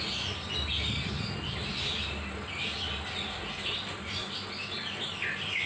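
Small birds chirping repeatedly in the background, over a low steady hum and a thin, steady high-pitched whine, typical of a powered CRT television's flyback transformer.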